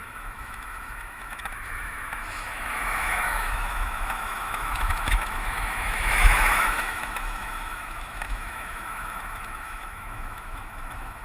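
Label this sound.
road noise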